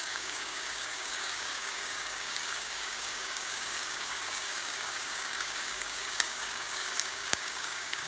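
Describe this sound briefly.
Bone-in beef steak frying in a hot stainless steel pan: a steady sizzle of fat and juices with frequent small crackles and spits.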